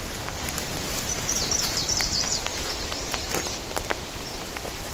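Footsteps and twig crackles on a forest floor while walking through undergrowth, as scattered soft clicks. A songbird sings a short phrase of quick, high, falling notes about one and a half seconds in.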